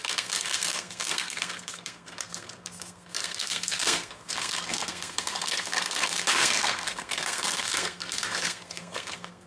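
Plastic packets of sliced ham and cheese crinkling and crackling as they are handled and opened, loudest about three and a half and about six and a half seconds in, dying away near the end.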